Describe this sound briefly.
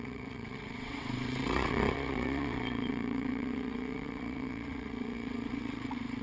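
ATV engine running close up under changing throttle while riding over a rocky, wet creek bed, with stones clattering and scraping under the tyres.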